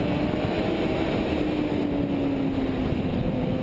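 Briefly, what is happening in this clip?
Racing motorcycle engine under hard riding, its note climbing and falling again and again with the throttle and gear changes through the corners.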